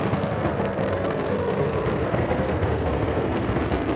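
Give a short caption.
Avro Vulcan's four Rolls-Royce Olympus turbojets during a display pass.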